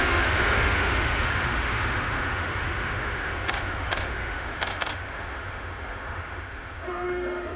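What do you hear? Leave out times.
Passenger train passing on the rail line and fading away, the rumble of its wheels on the track dying down steadily.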